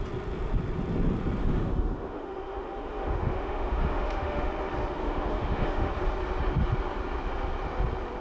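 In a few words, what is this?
car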